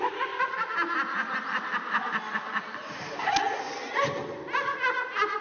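Crowd of people chatting and laughing, several voices overlapping, with one sharp click a little before three and a half seconds in.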